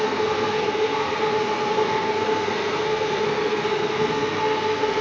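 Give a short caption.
Steady industrial machinery noise: a loud, unchanging drone with two steady hum tones over a broad rushing noise, from plant equipment running in an electrical switch room.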